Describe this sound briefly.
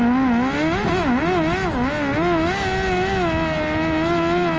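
Suzuki GSX-R 1000 inline-four motorcycle engine in a garden-pulling tractor, revving hard under load while it pulls the sledge.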